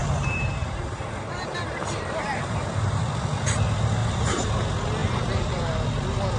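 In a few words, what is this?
vehicle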